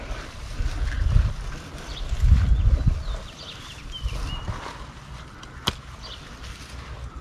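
Hand pruners cutting into a mugo pine branch, with a sharp snip about six seconds in, amid rustling and low rumbles as the pine boughs are handled.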